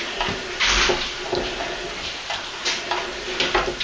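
Elliptical trainer clunking and clicking under a cat climbing on its pedals: a loud clatter about a second in, then scattered lighter knocks and ticks.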